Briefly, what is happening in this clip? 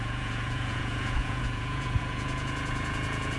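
2019 Suzuki KingQuad 750 ATV's single-cylinder four-stroke engine running at low trail speed, its pitch shifting with the throttle.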